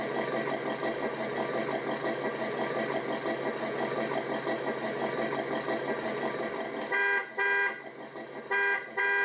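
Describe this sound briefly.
A Tamiya multi-function control unit in an RC Toyota Tundra High Lift, playing simulated truck sounds through its speaker.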